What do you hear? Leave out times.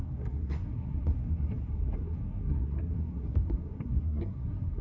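Steady low rumble of a car driving, heard from inside the cabin, with scattered faint clicks.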